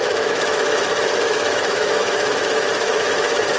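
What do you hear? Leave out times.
Steady mechanical whirr of a cine film projector running, an even hum with a thin steady tone, unchanged throughout.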